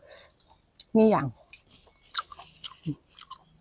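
Close chewing and mouth sounds: scattered wet clicks, lip smacks and small crunches.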